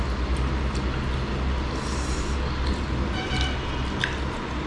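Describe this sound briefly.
Steady low rumble of background noise.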